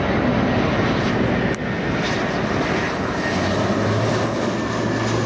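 Airbus A319 jet airliner passing low overhead on landing approach: a loud, steady rush of jet engine noise with a faint high whine. A brief click comes about two seconds in, and a low steady drone joins from about halfway.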